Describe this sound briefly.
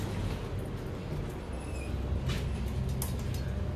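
Dover traction elevator's doors sliding shut over a low steady rumble.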